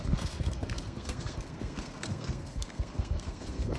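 Hurried footsteps on pavement, mixed with the knocks and rustle of a handheld camera jostling as its holder moves quickly along the street: a quick, uneven run of low thumps.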